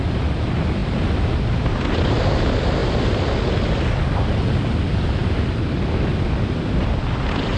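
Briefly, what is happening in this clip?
Snowboard sliding and scraping over snow at speed, with wind rushing on a GoPro Hero 7 Black's microphone.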